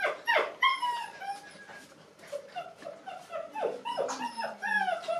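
Puppy whining and yipping: a string of short, high cries, the first few dropping sharply in pitch, a brief lull, then a quick run of short yips and more whines near the end.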